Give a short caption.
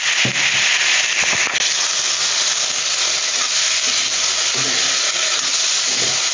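Fresh fiddlehead fern shoots (niuro) sizzling loudly in hot oil in a steel pan, a steady hiss from the moment the wet greens go in. A steel spatula stirring them scrapes and taps on the pan a few times.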